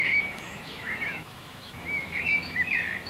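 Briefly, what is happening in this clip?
Songbirds chirping in scattered short calls over a steady low hiss of outdoor background noise.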